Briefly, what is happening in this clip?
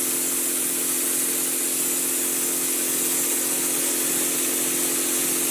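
Air compressor running steadily, with a constant hiss of compressed air for a drywall texture hopper gun.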